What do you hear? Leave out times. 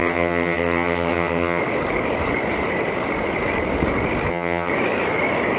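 Steady wind and choppy open water lapping, an unbroken rushing noise.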